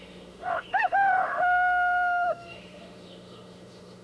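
Rooster crowing once, starting about half a second in: a few short rising notes, then one long held note of about a second that cuts off. Faint small-bird chirping and a low steady hum lie under it.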